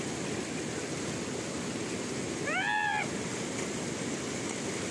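River water rushing steadily over rocks, with one short high-pitched cry about three seconds in that rises and then holds.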